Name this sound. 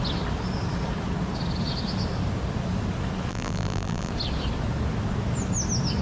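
songbird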